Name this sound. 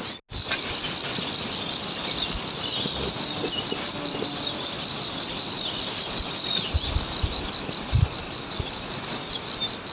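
insects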